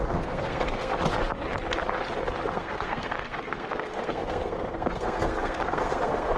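Electric scooter being ridden: a steady whine under a constant rush of wind and tyre noise, with frequent small clicks and rattles.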